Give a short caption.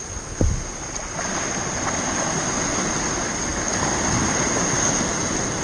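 Small surf waves breaking and washing up the sand close by, with wind buffeting the microphone.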